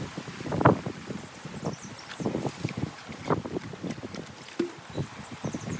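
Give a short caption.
Water sloshing and dripping in plastic basins as wet cotton clothes are lifted out and squeezed by hand.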